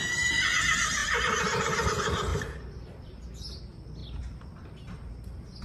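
A horse whinnying: one loud call of about two and a half seconds that starts high and quavering and drops lower toward its end. After it come faint hoofbeats on sand footing.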